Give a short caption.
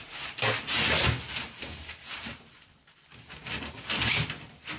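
Hands scrubbing and lathering a wet pit bull puppy's coat: irregular wet rubbing strokes.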